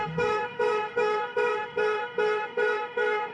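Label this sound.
car horn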